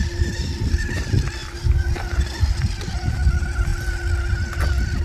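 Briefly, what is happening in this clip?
Electric RC rock crawler with a Hobbywing Xerun AXE 2800KV brushless motor crawling up a rocky slope: a steady whine from the motor.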